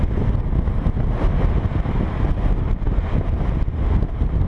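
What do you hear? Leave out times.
Wind buffeting an exposed microphone on a moving dump truck, over the steady low drone of the truck's engine and tyres on the road.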